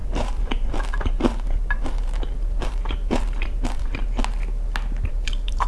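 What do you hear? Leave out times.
Close-up chewing of oranda, a Korean snack of puffed bits stuck together with hardened syrup: a rapid run of crisp crunches.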